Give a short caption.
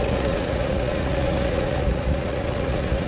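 Baja 200cc motorcycle engine running while the bike is ridden over grass.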